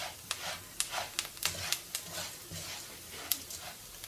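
Plastic spoon stirring and scraping dry rice as it toasts in oil in a nonstick frying pan: irregular scrapes and grain rustles, about two a second. The rice is browning to golden before the beans go in.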